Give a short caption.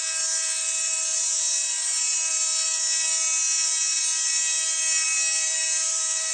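A Grizzly benchtop mini mill's end mill cutting the side of cast aluminum blocks to square them up. It makes a steady whine of several fixed tones over a high, hissy cutting noise.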